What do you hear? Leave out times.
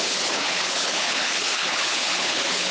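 Pressure washer jet hissing steadily as it sprays water across a plastic kayak hull, with a low steady hum under it.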